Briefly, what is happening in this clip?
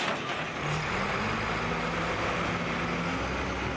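Automated side-loader garbage truck at work: its diesel engine revs up and holds again and again, with air brakes hissing and sharp knocks now and then.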